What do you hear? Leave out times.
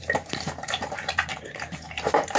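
Dog eating soft rice and chickpeas from a bowl: a steady, irregular run of wet smacking, chewing and licking sounds, with small clicks of the mouth and muzzle against the bowl.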